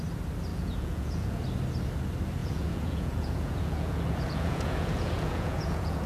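A steady low rumble, with faint short high chirps recurring about once a second above it.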